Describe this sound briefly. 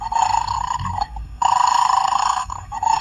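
Mad Dog bone-game toy playing its recorded snore through a small tinny speaker.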